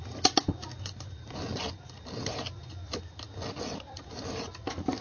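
Chainsaw chain pushed around its bar by hand in short strokes about every two-thirds of a second, the links rattling and clicking over the bar, with a couple of sharp clicks near the start. The chain is being moved along for sharpening.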